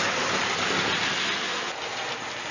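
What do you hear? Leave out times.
Hornby OO gauge BR Standard 9F 'Evening Star' model locomotive running on the layout's track: the steady mechanical running of its small electric motor and wheels on the rails, swelling and fading in loudness.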